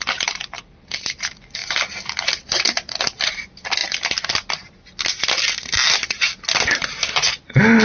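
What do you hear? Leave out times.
Foil wrapper of a Magic: The Gathering Double Masters booster pack being torn and crinkled by hand, in many short, irregular bursts, as the pack resists being opened.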